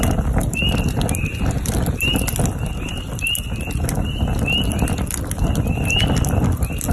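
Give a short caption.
Wood fire burning in a steel fire pit, with frequent sharp crackles and pops.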